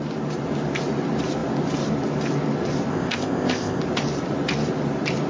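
Paper sheets being lifted and turned by hand, giving a string of light, irregular crinkling clicks over a steady background hiss.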